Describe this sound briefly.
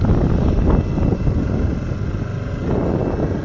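Steady noise of a small fishing boat in choppy sea: waves splashing against the hull and wind buffeting the microphone, with a faint steady hum under it.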